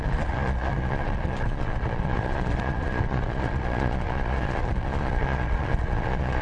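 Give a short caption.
Passenger train running at speed, heard from inside the carriage: a steady, loud rumble with rushing air noise and a thin steady high whine over it.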